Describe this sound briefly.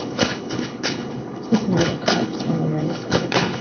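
A tarot deck being shuffled by hand: a quick, irregular run of card snaps and slaps.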